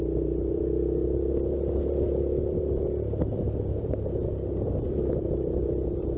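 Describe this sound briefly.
Honda NC700's 670 cc parallel-twin engine running under way on a rough gravel dirt road, its pitch rising and falling with the throttle. Gravel and loose parts clatter under the tyres.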